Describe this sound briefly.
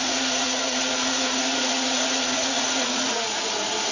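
Electric blender running, blending garlic, vinegar, lemon juice and water into garlic sauce.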